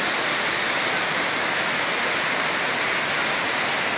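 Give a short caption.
Waterfall: white water pouring down stepped rock ledges and crashing into a pool, a steady hissing rush with no change in level.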